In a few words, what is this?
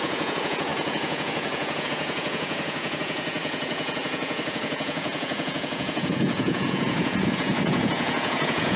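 scooter engine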